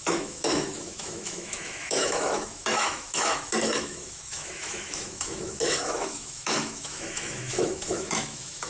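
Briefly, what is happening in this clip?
Steel spoon scraping and tapping against a nonstick kadhai in irregular strokes while stirring grated potato halwa as it fries in ghee, with a low sizzle underneath.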